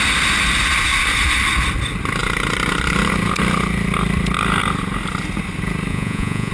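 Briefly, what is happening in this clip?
Motocross bike heard from an onboard camera while it is ridden hard on a dirt track.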